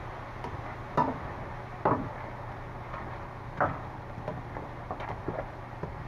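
Black plastic spoon knocking and scraping against a stainless steel skillet while stirring shrimp and vegetables, with three sharper knocks, about a second in, two seconds in and the loudest near four seconds, between softer ticks.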